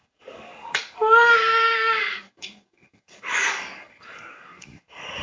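Breath blown hard through a plastic water bottle into dish-soap bubbles, in three gusts. The first and loudest gust opens with a sharp click and carries a steady pitched note.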